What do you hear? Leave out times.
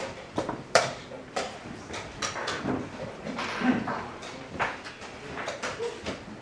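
Wooden chess pieces set down on the board and chess clock buttons pressed during a blitz game, giving irregular sharp clicks and knocks.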